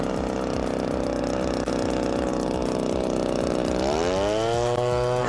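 Huter GB-26V petrol leaf blower's one-horsepower two-stroke engine running steadily, then revving up about four seconds in and falling back near the end.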